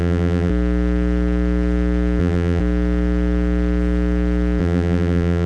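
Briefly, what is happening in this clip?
Steady electrical mains hum: a constant low buzz with many overtones, unchanging throughout.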